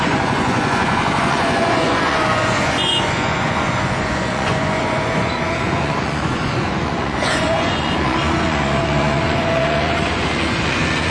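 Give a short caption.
Radio-controlled Yak-54 model airplane's engine and propeller buzzing steadily as it takes off and flies, its pitch wavering up and down.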